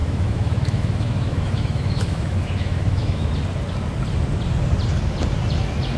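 Outdoor background with a steady low rumble and many short, high chirps or ticks, several each second.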